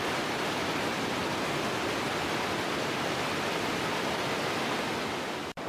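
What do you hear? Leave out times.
Waterfall rushing steadily as it cascades over granite slabs.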